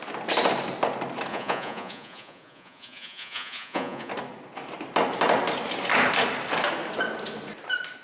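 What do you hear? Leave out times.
A wooden interior door being handled and opened: a rapid run of clicks and knocks from the handle and door.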